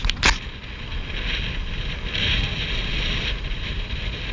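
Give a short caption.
Wind noise on the microphone of a camera riding on a moving tandem bicycle, a steady low rush.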